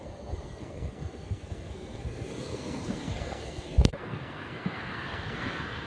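Gulf surf washing onto a sandy beach with wind buffeting the phone's microphone. A single sharp click comes about four seconds in, after which the surf hiss is brighter and a little louder.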